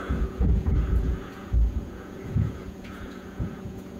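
Four or so soft low thumps, roughly a second apart, over a faint steady hum: handling noise from a handheld phone camera being moved.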